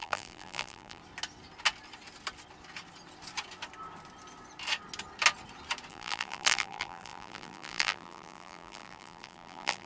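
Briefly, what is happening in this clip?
Scattered sharp clicks and knocks of plastic and loose screws as the rear plastic cover of an LG 55UJ632T LED TV is unscrewed and lifted off.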